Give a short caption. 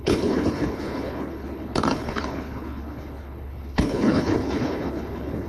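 A 40-shot fireworks cake firing.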